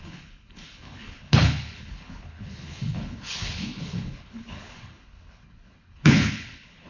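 Bodies hitting tatami mats during an aikido nikajo pin: two loud thuds about five seconds apart, the first as the attacker is taken down onto the mat, with gi fabric rustling and softer knocks between them.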